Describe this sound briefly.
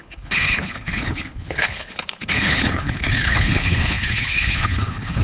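Radio-controlled car driving in stretches: its motor and wheels run, stop briefly and start again several times.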